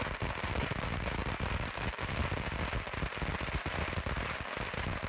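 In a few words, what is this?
firecrackers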